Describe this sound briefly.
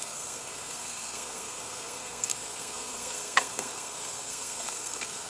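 Honeybees buzzing steadily around an open Langstroth hive whose frames are being pushed back together with a hive tool.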